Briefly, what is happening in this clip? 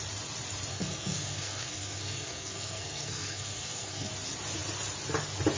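Diced brinjal and plantain frying in oil in a metal kadai, a steady sizzle with a low hum underneath.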